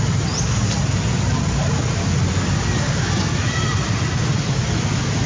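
Steady outdoor background rumble and hiss, with two brief rising high chirps, one about half a second in and one near the end.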